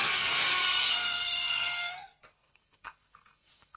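A woman's long, high-pitched scream lasting about two seconds, dropping slightly in pitch just before it breaks off. Faint scuffling and breathing noises follow.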